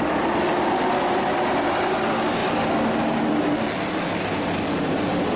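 Engines of a pack of dirt-track race trucks racing past together, several engines overlapping at different pitches. The sound eases off a little about three and a half seconds in as the pack moves on into the turn.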